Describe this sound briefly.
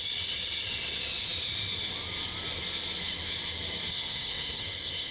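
USAF Thunderbirds F-16 fighter jets taxiing, their jet engines giving a loud, steady high-pitched whine of several tones over a low rumble.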